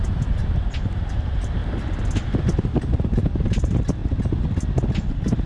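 Wind buffeting the microphone and road rumble as a NAMI Klima Max electric scooter runs at speed on a top-speed run, with scattered sharp clicks throughout.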